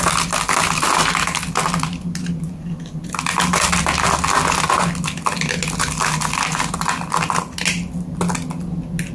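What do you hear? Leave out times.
Paper wrapper of a Lux soap bar crinkling and tearing as it is unwrapped, with small handling clicks. After a quiet pause, a snap-off utility knife shaves the dry bar soap into crunchy flakes in two long spells.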